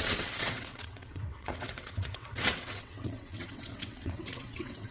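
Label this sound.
running water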